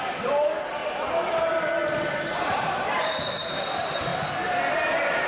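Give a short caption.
Indoor volleyball play in a reverberant sports hall: the ball is struck and bounces repeatedly, and sneakers give short high squeaks on the court floor several times. Players and spectators call out throughout.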